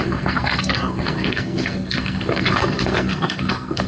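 Close-miked chewing of a crispy dark-chocolate orange stick with corn flakes in it: faint, irregular small crunches and mouth clicks.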